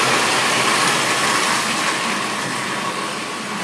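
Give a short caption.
Model train running on the layout's track: a steady rolling rattle and hiss of wheels and small electric motor.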